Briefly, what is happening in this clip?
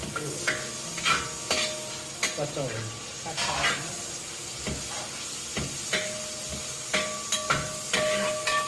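Sliced onions and green chillies sizzling in hot coconut oil in a wide metal uruli. A steel spatula stirs them, scraping and clicking against the pan, and now and then the pan rings briefly.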